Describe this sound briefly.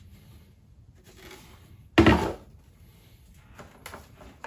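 Plastic tanks and parts of a Bissell ProHeat 2X Revolution carpet cleaner being lifted off and set down on a table: scattered clicks and knocks.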